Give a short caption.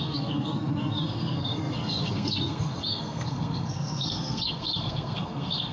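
Birds chirping.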